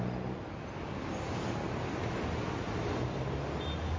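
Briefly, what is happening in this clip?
Motor engines running amid steady traffic noise, with engine tones that rise and fall.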